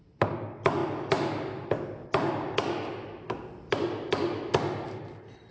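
Steel claw hammer striking the handle of a Narex mortise chisel as it chops into a wooden block. There are about ten sharp blows, roughly two a second, each with a short ringing tail, then a few light taps near the end.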